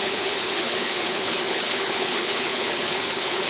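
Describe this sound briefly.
Stir-fry vegetables (broccoli, carrot and celery) sizzling and steaming in a pan on an induction hob.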